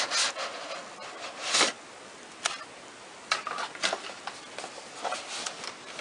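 Large cardboard advent calendar box being handled and turned over in the hands: irregular rustles, scrapes and light taps of card, with a denser rustle at the start.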